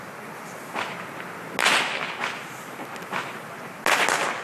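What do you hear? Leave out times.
Fireworks going off.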